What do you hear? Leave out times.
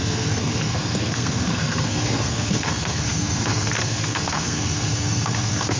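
Steady low machine hum under a hiss as new plastic water pipe is pulled into the ground by trenchless pipe-bursting equipment.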